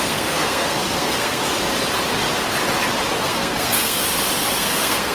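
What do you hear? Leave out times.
Steady, loud machinery din of a washing powder filling and packing line, with belt conveyors and packing machines running.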